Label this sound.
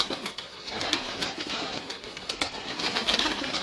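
pigeon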